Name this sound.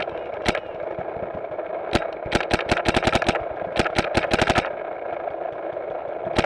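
paintball marker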